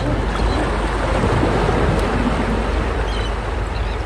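Seaside ambience: a steady wash of surf and wind noise, with a few faint high chirps near the end.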